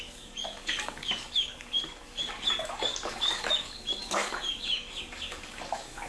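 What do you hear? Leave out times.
Ducklings peeping.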